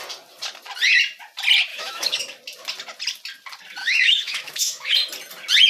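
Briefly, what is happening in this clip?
Young budgerigars chirping and chattering continuously in their cage, a rapid run of short high chirps with now and then a flutter of wings.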